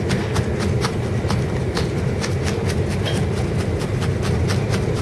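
Felting needle tool repeatedly stabbing through loose wool into a burlap-covered felting pad: a quick, irregular series of faint crisp pokes, several a second.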